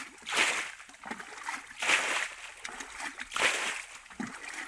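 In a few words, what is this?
water splash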